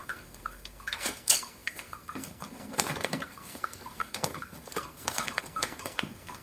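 Electrical cords and plastic plugs being handled and connected: an irregular string of small clicks, knocks and rustles.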